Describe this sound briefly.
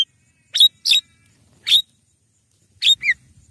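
Javan myna calls.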